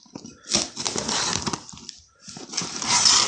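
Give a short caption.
A knife scoring the packing tape on a small cardboard box, with a few sharp clicks and scrapes.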